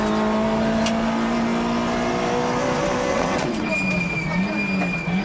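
Rally car engine heard from inside the cabin, held at high revs on full throttle, then dropping and wavering about three seconds in as the car slows for a bend. A steady high-pitched squeal starts at the same moment and runs on through the corner.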